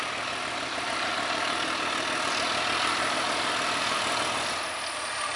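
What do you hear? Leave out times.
ČD class 749 'Bardotka' diesel locomotive working hard as it pulls away with its train, the engine running loud with a high whine that climbs slowly in pitch.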